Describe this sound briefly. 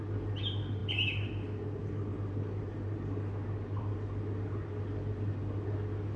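Steady low hum of running aquarium equipment such as pumps.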